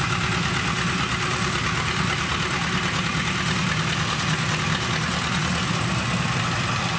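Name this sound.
excavator engine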